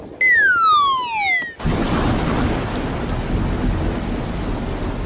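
A whistle falling steadily in pitch for about a second, then a sudden loud rumbling crash that goes on for several seconds, like an edited-in falling-bomb and explosion effect.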